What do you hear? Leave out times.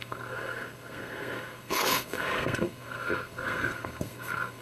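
A man breathing, faint and wheezy.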